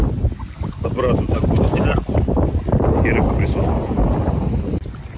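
Strong wind buffeting the microphone, a heavy, continuous low rumble that dips for a moment about half a second in and eases near the end.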